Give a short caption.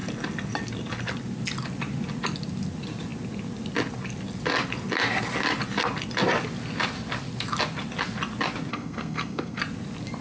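Close-up eating sounds: spicy instant noodles slurped and chewed.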